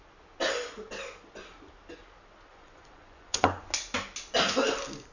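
Knocking and rattling of printer parts and a screwdriver being handled while screws are taken out of the printer's roller assembly, in two bouts: one about half a second in and a longer, louder one from about three and a half seconds.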